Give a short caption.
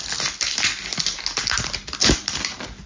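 Foil Pokémon booster pack wrapper being torn open and crinkled by hand, an irregular crackling with a couple of sharper rips.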